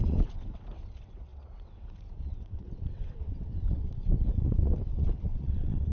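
Low rumbling noise with irregular soft thumps, building again after about one and a half seconds in.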